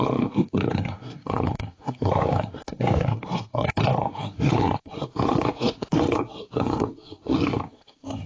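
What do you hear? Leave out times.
Lion roaring: one long call, a pause.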